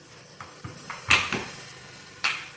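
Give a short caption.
Rolling pin knocking and thumping against a silicone baking mat on a tabletop while bread dough is rolled flat, about eight irregular knocks.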